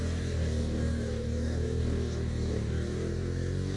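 ATV (quad) engine held at high, steady revs, driving through deep mud, with the pitch wavering only slightly. The engine note breaks off at the very end.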